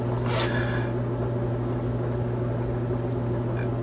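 Low, steady background hum, with a short breath-like hiss about half a second in.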